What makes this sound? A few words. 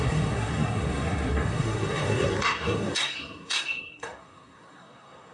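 hammer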